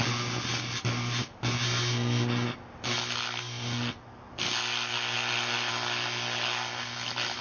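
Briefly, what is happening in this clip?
Electric arc of a homemade arc furnace buzzing and crackling with a strong mains hum as it melts cobalt powder into a bead.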